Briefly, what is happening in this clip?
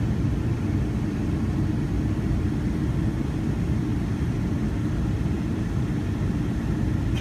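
Steady cabin noise of a Boeing 757-200 in flight on its descent, heard from a window seat beside the wing: a low, even rumble of the engines and the air rushing past the fuselage.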